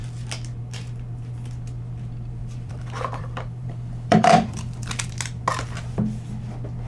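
Hands handling trading-card packaging and a cardboard card box: light rustling and crinkling with scattered small clicks, one loud sudden noise about halfway through, then a few smaller sharp ones.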